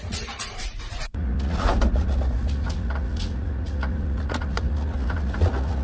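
A dog's paws pattering on wooden stairs in quick light steps, cut off after about a second and a half. Then a steady low hum with scattered light clicks and knocks of bottles being shifted inside a refrigerator.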